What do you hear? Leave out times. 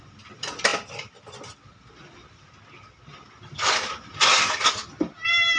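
Dishes and kitchen utensils clinking and clattering.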